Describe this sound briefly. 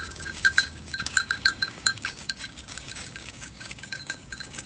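Small bell on a running goat clinking rapidly and irregularly.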